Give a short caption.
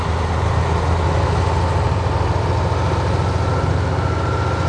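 Heavy diesel earthmoving machine running steadily with a deep low hum.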